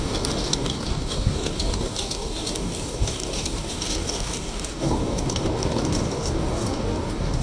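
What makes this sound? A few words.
ocean waves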